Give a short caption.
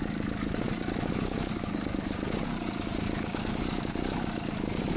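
Trials motorcycle engine running close by.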